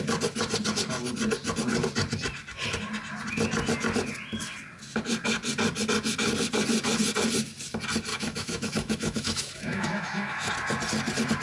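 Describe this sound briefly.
Colour pencil shading on paper, rubbing in quick back-and-forth strokes, with a few short pauses.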